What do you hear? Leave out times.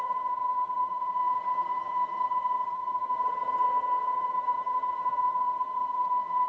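Hallicrafters SX-71 shortwave receiver putting out a steady 1 kHz test tone from a signal generator tuned in at 24 MHz, over faint hiss.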